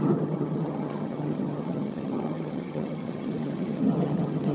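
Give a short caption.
Thunder over steady rain.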